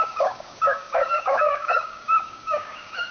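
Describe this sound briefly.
A pack of beagles baying as they run a rabbit.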